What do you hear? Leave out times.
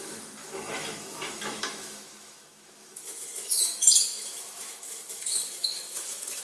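Experimental sound-art textures.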